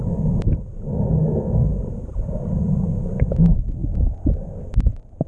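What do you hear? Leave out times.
Muffled underwater rumbling and gurgling of moving water, heard through a camera held under the surface while snorkeling.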